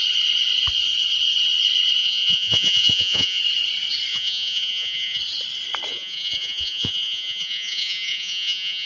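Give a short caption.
Steady, high-pitched chorus of insects chirring without a break, with a few faint rustles and clicks scattered through it.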